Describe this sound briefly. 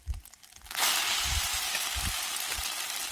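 Egg-soaked cinnamon-raisin bread frying in a cast-iron skillet, sizzling steadily.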